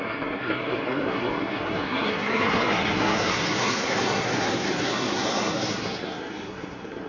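Jet aircraft engine noise that swells to a peak about halfway through and then fades away, with a whine that slowly falls in pitch, like a jet passing by.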